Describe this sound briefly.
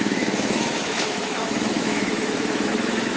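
Motorcycle engine running steadily while riding along a street, with road noise.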